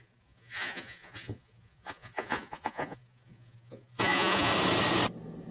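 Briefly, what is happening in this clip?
Kitchen knife slicing a block of cheese over a glass dish, with the slices dropped into a bowl: scattered clicks and knocks.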